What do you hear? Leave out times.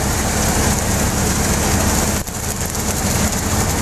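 A tractor-driven tokri-model cutter thresher running while it threshes ajwain: the tractor's diesel engine runs steadily under the rushing, rattling noise of the drum, belts and sieve.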